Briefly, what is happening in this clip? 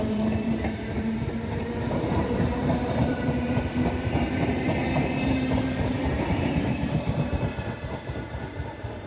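Belgian SNCB electric multiple unit pulling away and accelerating: its motor whine rises steadily in pitch over the rumble and clatter of wheels on rails and points.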